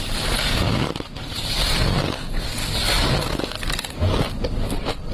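Crunching bites into soft, snow-like white ice held close to the microphone, with chewing between them: a dense, crackling crunch about once a second.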